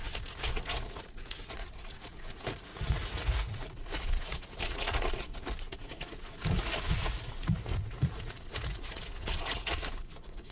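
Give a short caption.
Foil trading-card packs (NBA Hoops) being torn open and crinkled by hand, with cards slid and handled.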